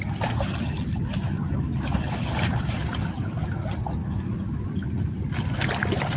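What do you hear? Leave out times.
Water sloshing and trickling at the shoreline over a steady low rumble.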